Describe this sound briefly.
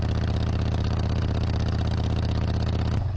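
A vehicle engine running steadily as a deep, even drone under a hiss.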